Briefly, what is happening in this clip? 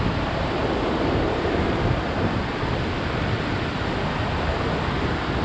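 White water of a river waterfall and rapids, swollen with snowmelt, rushing in a steady roar, with irregular low rumbling swells that come and go.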